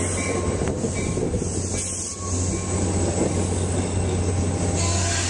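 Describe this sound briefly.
NJ Transit commuter train rolling slowly into the station and coming to a stop.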